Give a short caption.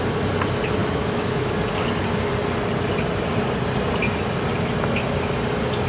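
A James Burns BB38A Wire-O closing machine running with a steady hum, while it is worked to close wire-bound books.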